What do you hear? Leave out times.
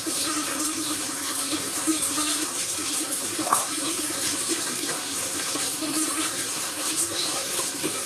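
Water trickling steadily from a plastic tube into the cut-off plastic-bottle basin of a homemade bottle fountain.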